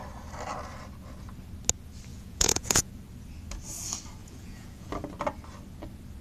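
Handling noise of a plastic toy house and figures: rustling scrapes and a few sharp plastic clicks, the loudest a quick pair of clicks a little past the middle.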